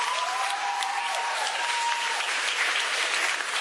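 An audience applauding in a hall, a dense steady clatter of many hands clapping. For about the first two seconds a steady high tone sounds above the clapping.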